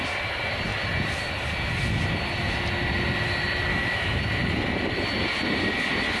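Boeing 757-200's Rolls-Royce RB211-535 jet engines running near idle as the airliner taxis onto the runway: a steady high whine over a low rumble.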